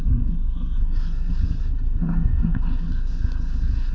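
Sport-fishing boat's engine running steadily under way, a constant low drone with a fine even pulse.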